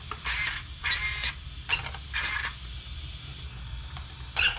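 Team Associated RB10 buggy's 3300 kV brushless motor and geared drivetrain spinning up in short throttle blips, wheels turning freely on the bench. There are about five brief bursts, each under half a second.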